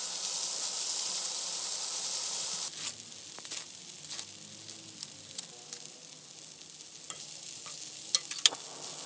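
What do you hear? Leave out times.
Pork belly, kimchi and onion sizzling as they fry on a griddle pan, with wooden chopsticks and a wooden spatula clicking and scraping against the pan as the food is stirred.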